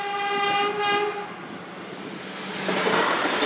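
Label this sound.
train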